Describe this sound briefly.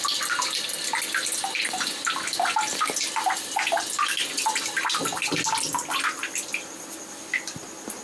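Water running and splashing into a bathtub.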